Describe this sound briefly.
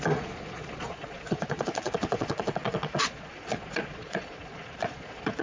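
Chef's knife mincing garlic on a wooden end-grain cutting board: a few separate chops.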